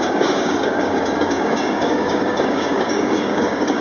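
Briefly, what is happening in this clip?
Diesel-hauled freight train passing close by at slow speed.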